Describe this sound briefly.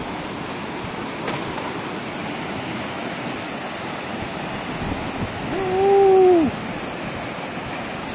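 Floodwater and heavy rain make a steady noisy rush.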